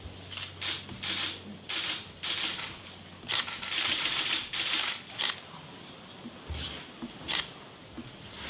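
Paper and cloth rustling as men draw lots from a wooden lottery box, in short irregular bursts, the longest stretch a few seconds in.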